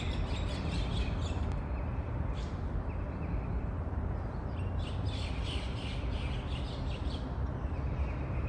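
Small birds chirping in short clusters over a steady low outdoor rumble.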